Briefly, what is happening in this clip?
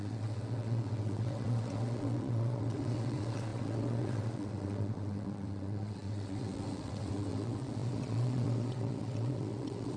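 Steady low drone of a ship's engines and machinery heard on board, over an even hiss of storm wind and sea.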